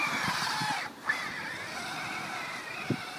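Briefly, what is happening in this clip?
Brushless electric motor of a Vaterra Glamis radio-controlled car whining.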